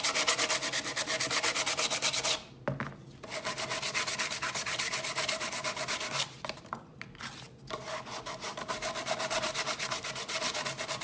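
Sandpaper rubbed by hand over a white-painted wooden birdhouse: quick back-and-forth scratching strokes, several a second, with two short pauses. The wood is being smoothed ready for transfers.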